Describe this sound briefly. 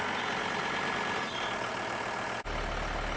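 John Deere utility tractor's diesel engine working under load as it moves a pickup truck by a chain, growing steadily louder as it draws nearer.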